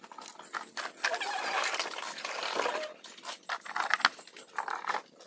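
Scattered animal calls, mixed with sharp clicks and knocks as plastic toy dump trucks are set down in wet sand.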